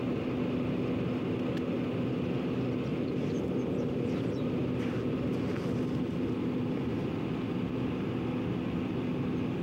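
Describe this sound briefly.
A vehicle engine running steadily: an even low hum with a constant drone, no revving.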